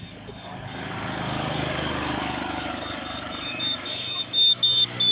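A motor vehicle passes close by on the road, its engine and tyre noise swelling to a peak about one and a half seconds in and then fading. Near the end come a few short, loud high-pitched beeps.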